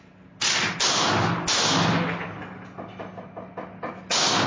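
Four gunshots: three in quick succession, about half a second apart, and a fourth near the end. Each has a ringing echo trailing after it.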